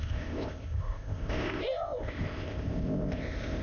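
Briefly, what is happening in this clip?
Wind buffeting the action-camera microphone over the rumble and rattle of a Banshee Spitfire mountain bike riding fast down a dirt trail.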